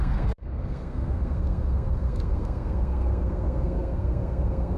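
Steady low rumble of road traffic. The sound cuts out for an instant about half a second in, then resumes, with a faint steady hum in the middle.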